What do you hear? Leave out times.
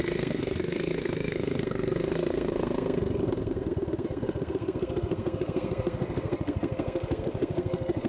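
A mini bike's small single-cylinder engine, fitted with an aftermarket Mikuni carburetor and a straight-pipe header, running on a test ride.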